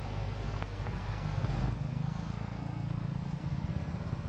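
Steady hiss of heavy rain, with a low motor drone underneath that grows stronger about two seconds in.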